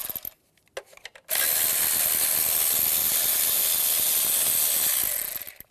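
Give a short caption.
Cordless Milwaukee ratchet motor spinning out the 10 mm bolts that hold an ignition coil pack. The motor runs in four long stretches with short pauses between.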